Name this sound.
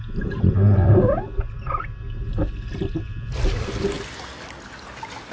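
scuba bubbles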